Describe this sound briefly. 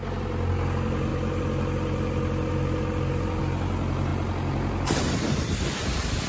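Ingersoll Rand P375 portable air compressor's mechanical Cummins diesel engine running steadily with a pitched drone.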